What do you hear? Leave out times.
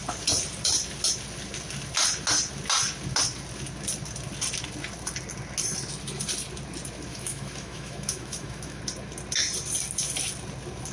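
Metal ladle clanking and scraping against a stainless-steel wok as fried rice is stirred and scooped out.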